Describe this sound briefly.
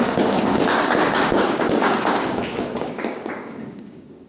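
Small audience applauding.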